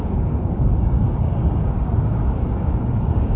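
Wind buffeting the microphone: a steady low rumble that flutters unevenly.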